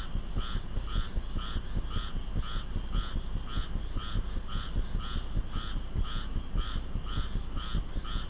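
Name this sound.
animal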